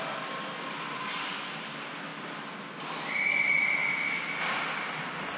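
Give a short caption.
Ice hockey game noise: skates scraping and carving on the ice throughout.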